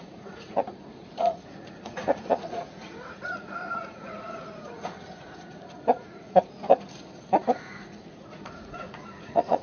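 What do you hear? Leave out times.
Aseel roosters calling: short, sharp clucks in scattered clusters.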